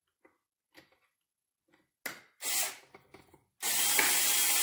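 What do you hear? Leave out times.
Cordless drill-driver driving a screw into a wooden crib part: a few short trigger pulls.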